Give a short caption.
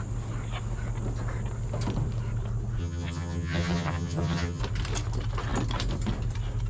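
Pickup truck engine idling steadily.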